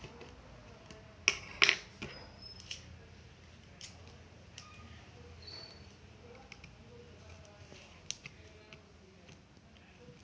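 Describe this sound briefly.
Small screwdriver and screw clicks on the bottom cover of a Dell Inspiron 13 5568 laptop as its cover screws are taken out.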